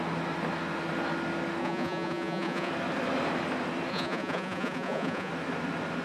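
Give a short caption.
Interior running sound of a JR Kyushu 817 series 3000-subseries electric train motor car at steady speed: wheels rolling on the rail with a steady hum from the Hitachi IGBT inverter-driven traction motors.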